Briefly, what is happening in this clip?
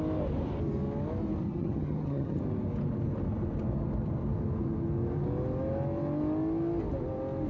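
Lamborghini Aventador S's V12 engine heard from inside the cabin at track speed, pitch climbing under acceleration with several sudden drops at gear changes.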